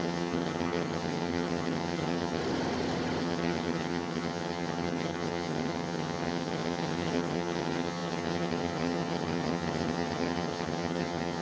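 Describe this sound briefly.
Ercoupe light airplane's piston engine and propeller running steadily in flight, heard from inside the cockpit: a constant drone with a strong low hum.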